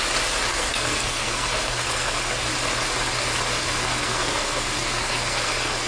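Skillet of sliced sausage, onions and garlic sizzling steadily under tomato pasta sauce that has just been poured over it, with one faint click about half a second in.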